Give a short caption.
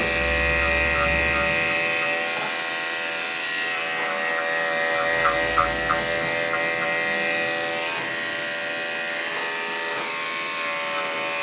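Electric dog grooming clipper running with a steady motor hum as it trims a Scottish terrier's coat.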